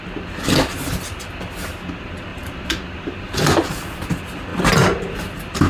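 A cardboard box being cut open and handled: a knife slitting the tape seal, then scattered scrapes, rustles and knocks of the box as it is turned over and set down, the sharpest about four and a half seconds in.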